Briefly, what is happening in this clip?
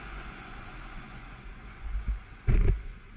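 Wind rush and the BMW S1000RR's inline-four engine heard from on board at speed, fading steadily as the bike slows.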